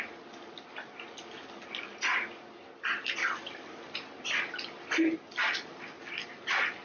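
Close-miked eating of garlic bread pizza: irregular wet chewing and mouth smacks, with a brief low hum about four and a half seconds in.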